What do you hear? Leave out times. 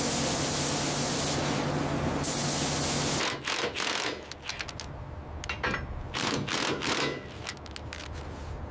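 Paint spray gun hissing steadily over a low hum.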